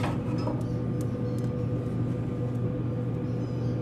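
Steady electric hum of the Yoder YS640 pellet smoker's combustion fan running, with a few faint light clicks.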